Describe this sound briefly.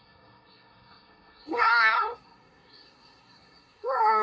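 A cat meowing again and again.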